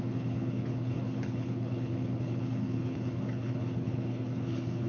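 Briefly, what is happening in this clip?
Steady low machine hum with a few light clicks and taps.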